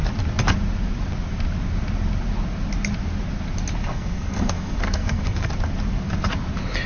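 Computer keyboard typing: scattered, irregular keystrokes over a low steady hum.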